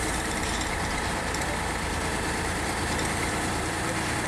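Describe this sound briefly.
Scania N113CRB bus's rear-mounted diesel engine and Voith automatic drivetrain heard from inside the saloon, running steadily as the bus drives along.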